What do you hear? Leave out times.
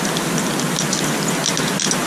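Pliers and the metal fuel pump hanger being handled: scattered light clicks and taps.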